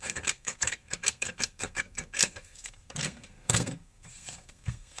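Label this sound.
scissors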